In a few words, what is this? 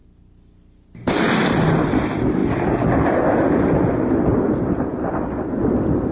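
thunder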